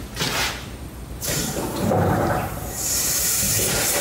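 Two-post vehicle lift being lowered: a hiss from the lowering valve starts about one and a half seconds in and grows louder.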